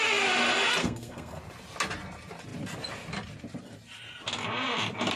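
Mechanical clatter in a JCB 3DX backhoe loader's cab as the door and its latch are worked, with one sharp click about one and a half seconds in.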